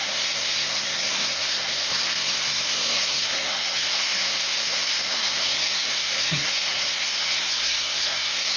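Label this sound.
robot motor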